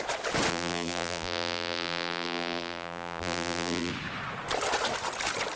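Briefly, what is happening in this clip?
Film battle soundtrack of sustained gunfire, rifle shots and automatic bursts.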